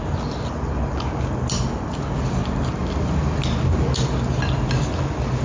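Eating with the fingers from a plate: chewing, with a handful of sharp little clicks and smacks, about five in all, over a low steady hum.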